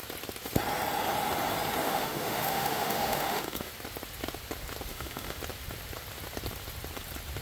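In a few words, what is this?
gas torch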